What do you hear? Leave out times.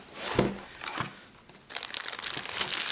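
Plastic packaging bags crinkling as cables in them are handled and pulled out of a cardboard box compartment.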